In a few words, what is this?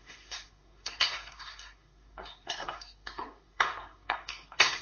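cutlery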